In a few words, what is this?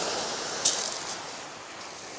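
waves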